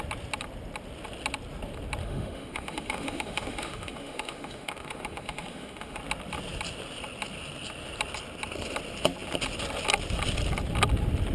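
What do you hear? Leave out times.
Mountain bike riding downhill on a dirt trail, heard through a mounted action camera: tyre rumble on dirt with many small rattling knocks from the bike over bumps, and wind rushing on the microphone.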